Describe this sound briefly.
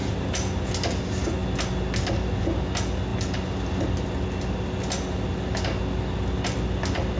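A spatula scraping and tapping against a stainless steel mixing bowl and a stand mixer's paddle beater while cake batter is folded by hand, giving scattered light clicks at an uneven pace. A low steady hum runs underneath.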